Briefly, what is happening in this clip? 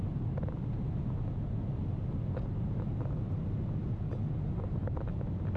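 Airliner cabin noise in flight: the steady low rumble of the engines and airflow, with a few faint clicks and rustles of handling at the seat.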